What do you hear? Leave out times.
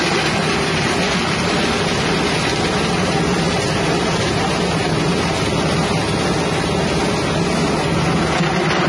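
Engine-driven galangal and spice grinding machine running steadily, its 6.5 hp engine and cutting drum grinding galangal rhizomes fed from the hopper.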